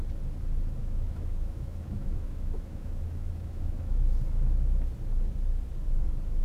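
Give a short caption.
Truck engine running at low speed, a steady low rumble heard from inside the cab, while the truck is pulled into a parking space.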